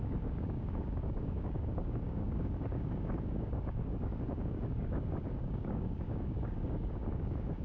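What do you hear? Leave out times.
Steady rainfall: a dense, even hiss with a strong low rumble that does not let up.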